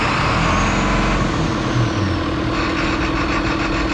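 Heavy diesel engine running steadily, with a faint high whistle that slowly falls in pitch about a second in.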